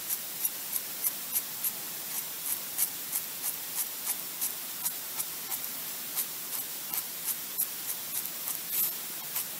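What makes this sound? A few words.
pen nib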